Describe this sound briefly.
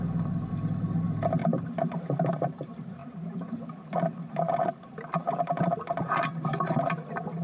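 Underwater sound of a scuba diver's breathing.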